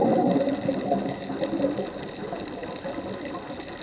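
Underwater sound picked up by a camera in a dive housing: a steady wash of sea noise, with the bubbling of a scuba diver's exhaled breath trailing off over the first two seconds.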